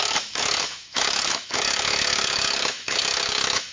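Impact wrench hammering in a series of short bursts, the longest about a second, as it turns the forcing screw of a harmonic balancer puller to draw the balancer off a Ford 289 V8's crankshaft.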